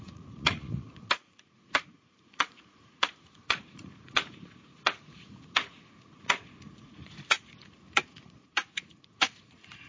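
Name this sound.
wood splitting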